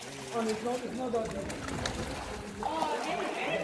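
Shallow stream water sloshing and splashing around people wading through it, with faint voices in the background.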